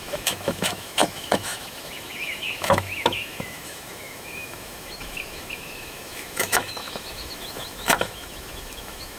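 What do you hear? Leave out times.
Knife cutting an onion on a wooden cutting board: irregular sharp taps of the blade striking the board, some much louder than others.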